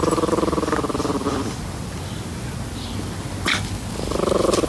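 Yorkshire terrier growling faintly: a low, pulsing growl that stops about one and a half seconds in and starts again near the end. A single short, sharp click falls in the pause between.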